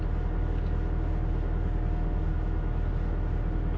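Steady low hum of a car heard from inside the cabin with the engine running, with a faint steady whine above it.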